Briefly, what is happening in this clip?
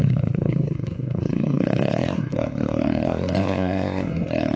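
250 cc four-stroke dirt bike engine being ridden, its pitch rising and falling with the throttle.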